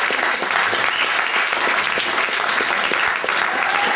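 Audience applauding, a dense, steady clapping that holds at one level.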